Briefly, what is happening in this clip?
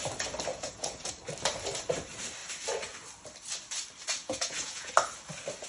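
Labrador puppies playing: claws clicking and scrabbling on a laminate floor.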